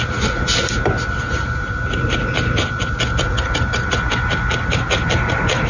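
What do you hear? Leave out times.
Felting needle jabbing repeatedly into wool.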